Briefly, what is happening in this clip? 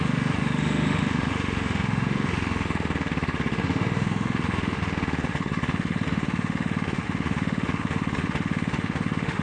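14 hp Kohler engine of a 1993 Sears Craftsman lawn tractor running under load.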